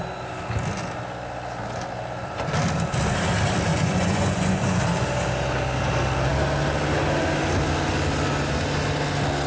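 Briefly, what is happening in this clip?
Cat 236B skid-steer loader's diesel engine running under load as it pushes snow with its bucket.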